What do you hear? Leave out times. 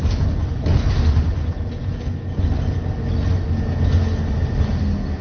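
Scania L94UB city bus heard from inside the saloon while under way: a steady low rumble from the rear engine and drivetrain, with rattles from the body and fittings and a faint steady high whine.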